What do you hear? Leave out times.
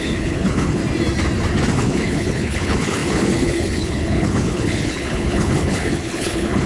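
Norfolk Southern freight train rolling past close by, its cars' wheels running steadily over the rails with a rhythmic clickety-clack. Brief high-pitched wheel squeals come through several times.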